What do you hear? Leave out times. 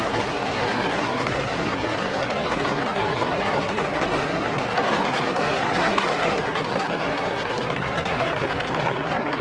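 Steady wind noise on the microphone of a camera mounted on a BMW motorcycle riding a gravel road, with the bike's engine running underneath.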